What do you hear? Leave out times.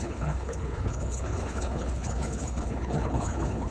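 Heavy diesel engine of earthmoving machinery running steadily, with scattered clicks and rattles.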